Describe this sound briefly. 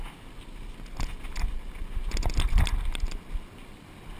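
Fuji hardtail mountain bike rolling fast down a dirt singletrack.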